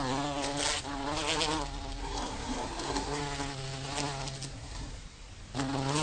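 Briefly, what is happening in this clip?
A flying insect buzzing close to the microphone, its hum wavering in pitch.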